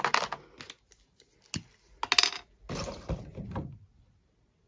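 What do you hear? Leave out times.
Arteza plastic brush pens clicking and clattering as one is put back in its clear plastic case and another is taken out.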